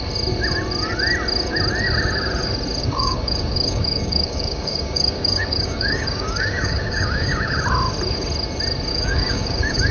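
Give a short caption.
Night chorus at a waterhole.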